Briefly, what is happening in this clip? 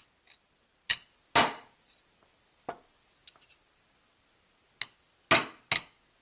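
An improvised hammer tapping a pin into an AR-15 lower receiver: about ten irregular sharp metallic strikes, a few of them louder with a brief ring.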